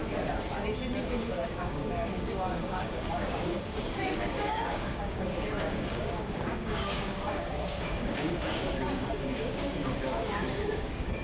Chick-fil-a in Boone, North Carolina